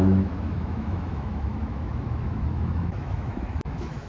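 A motor vehicle's engine running close by with a steady hum for the first half second, then a low, even rumble of cars in the parking lot and road. One sharp click comes near the end.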